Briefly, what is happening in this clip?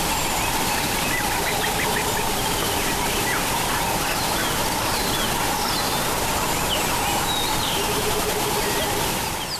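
Bush ambience with many birds calling in short chirps and whistles over a steady hum.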